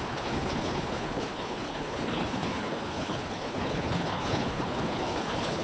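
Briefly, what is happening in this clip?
Sea waves washing against the shore with a steady surf noise, and wind gusting on the microphone.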